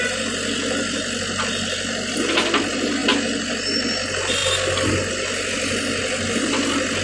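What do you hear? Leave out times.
JCB 3DX backhoe loader's diesel engine running steadily while the backhoe bucket digs among broken concrete slabs and soil, with several knocks of the bucket and rubble.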